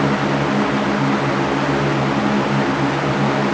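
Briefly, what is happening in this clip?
Electric fan running steadily: an even rush of air with a low, steady hum under it.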